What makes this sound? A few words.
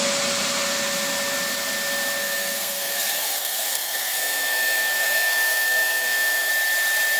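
vacuum cleaner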